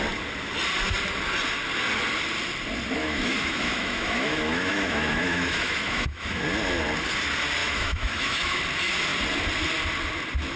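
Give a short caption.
Motocross bike engine revving up and falling back again and again as it is ridden over a dirt track's jumps and corners, heard from the rider's helmet with wind rush on the microphone and scattered knocks from the bumps.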